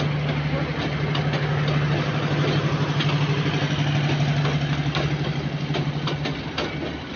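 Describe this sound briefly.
Metre-gauge passenger coaches rolling slowly past at close range, wheels clicking and knocking irregularly over the rail joints.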